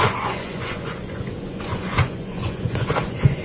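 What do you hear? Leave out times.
Hands kneading and pressing a firm oat dough in a plastic bowl: irregular soft knocks and scrapes of dough and hands against the bowl.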